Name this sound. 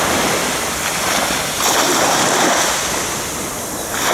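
waves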